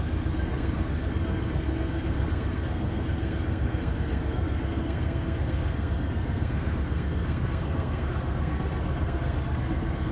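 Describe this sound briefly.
Front-loading washing machine drum spinning an unbalanced load: a steady low rumble that pulses rapidly with the turning drum, with a faint motor whine drifting slowly in pitch.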